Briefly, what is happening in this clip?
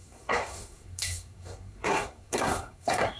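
A spatula scraping and turning a thick, crumbly mix of gram flour and onions in a nonstick pan, in about eight separate, unevenly spaced strokes. The besan is being dry-roasted to cook out its raw taste.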